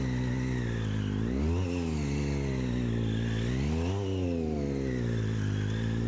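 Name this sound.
motorcycle engine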